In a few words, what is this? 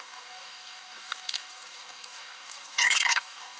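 human voice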